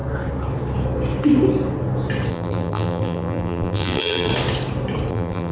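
Metal forks clinking and scraping on ceramic plates as instant noodles are twirled and eaten, with short noodle slurps in between; the loudest is a brief burst a little past four seconds in.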